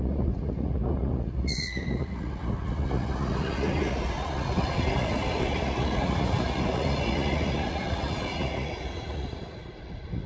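DR1Am diesel multiple unit passing close by at speed: a loud rumble of engine and wheels on the rails. About one and a half seconds in there is a brief sharp high tone, followed by a high ringing wheel squeal as the cars go by. The sound dies away near the end.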